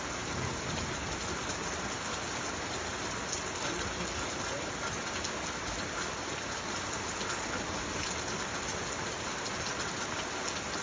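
Heavy rain pouring steadily during a thunderstorm, pattering on the patio and roofs.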